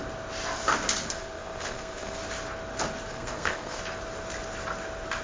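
Steady room hiss with a faint steady hum, and a handful of light clicks and knocks scattered through, from something being handled.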